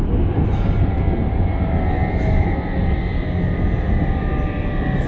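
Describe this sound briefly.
Electric commuter train heard from inside the carriage as it slows: the motor whine falls steadily in pitch over a continuous rumble of wheels on rail, with scattered light clicks.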